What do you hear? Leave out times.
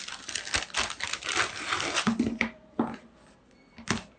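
Clear plastic zip-lock bag crinkling as it is opened and a cork oil sump gasket is pulled out of it. It ends with a few short soft knocks as the gasket is laid flat on a cutting mat.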